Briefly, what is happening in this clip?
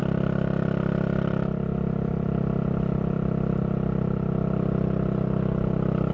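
Yamaha SR400's single-cylinder four-stroke engine running at steady revs through a Goods Tapered Corn slip-on muffler while riding.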